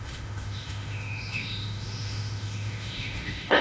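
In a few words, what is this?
sizzling meat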